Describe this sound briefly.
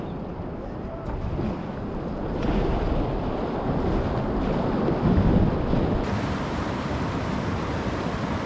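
Steady rushing of a river rapid's whitewater.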